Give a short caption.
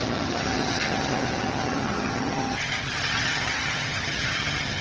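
Heavy diesel engine running with a steady low hum and a few sharp knocks.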